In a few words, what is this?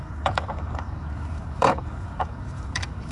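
ratchet wrench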